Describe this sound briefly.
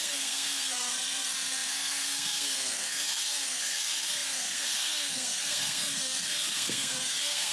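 An electric power tool runs continuously, its motor pitch sagging and recovering again and again over a steady hiss.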